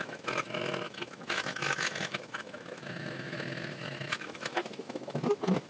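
Small hand file scraping in a series of short strokes across the freshly cut end of an aluminium rail, cleaning up the cut. A few sharp knocks near the end, the loudest about five seconds in.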